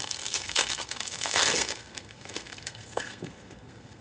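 Foil trading-card pack wrapper crinkling and being torn open, loudest in the first two seconds. Quieter rustles and a couple of small clicks follow.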